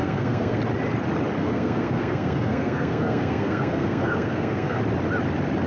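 Steady low outdoor rumble, like wind on the microphone, with faint, short bird calls repeating every half second or so.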